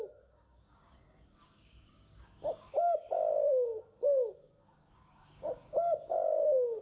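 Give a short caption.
Spotted dove cooing: a phrase of a few low notes.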